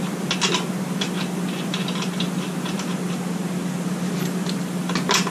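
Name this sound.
spark plug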